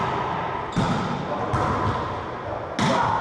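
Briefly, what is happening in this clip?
A wallyball being hit back and forth in a rally.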